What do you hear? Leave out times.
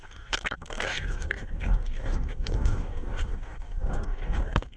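Water sloshing and bubbling, heard muffled through a camera's waterproof housing while it is underwater.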